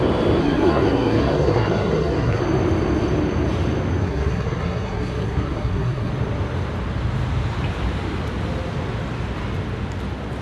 empty space under the S-Bahn tracks, Aporee workshop
radio aporee sound tracks workshop GPS positioning walk part 5, Alexanderplatz station
Berlin, Germany, 1 February 2010